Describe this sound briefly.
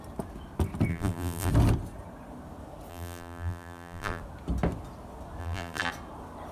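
Small metal parts being handled and fitted against a steel awning frame.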